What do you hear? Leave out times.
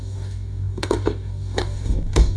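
A pen and notebook being handled: a few light scratches and taps as writing stops, the notebook is closed and the pen set down on it.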